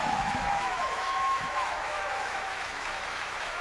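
Audience applauding steadily after a speech, with a long held call from someone in the crowd during the first two seconds.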